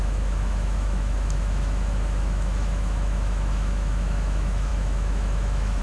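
Steady low rumble of background hum with a faint higher tone, unchanging throughout.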